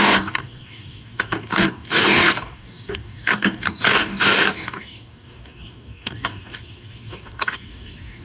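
Cordless power driver with a 10 mm socket spinning off the three nuts that hold a Honda GCV160 recoil starter, in three short bursts about two seconds apart. Light clicks and knocks follow as the plastic starter housing is handled.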